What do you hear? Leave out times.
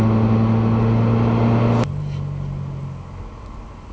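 Car engine drone heard inside the cabin, a steady low hum that rises slowly in pitch as the car gains speed.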